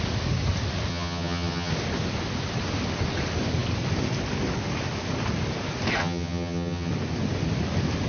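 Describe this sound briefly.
Steady rain during a thunderstorm.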